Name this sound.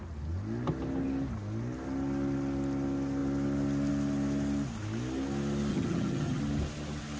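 outboard motor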